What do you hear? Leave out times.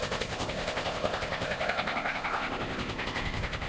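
LMS Stanier Black 5 steam locomotive passing with a train of coaches.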